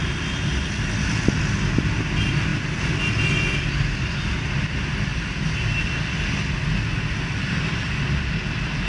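Distant city road traffic of motorbikes and cars, a steady low rumble and hiss, with a few faint short high tones about one and a half to three and a half seconds in.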